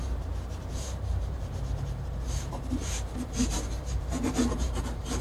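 Pencil sketching on paper: faint, scratchy short strokes, coming quicker and closer together from about halfway through.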